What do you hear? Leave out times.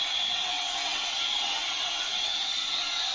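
Electric motor and belt-and-pulley flywheel drive running steadily: a high whine over a constant hiss, the whine wavering slightly in pitch.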